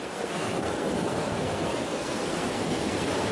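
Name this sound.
sea waves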